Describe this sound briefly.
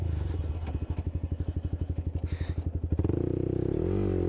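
Motorcycle engine running at low speed.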